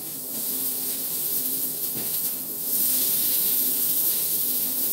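Sliced steak and vegetables sizzling on a hot Blackstone electric griddle, a steady hiss that grows a little louder about three seconds in.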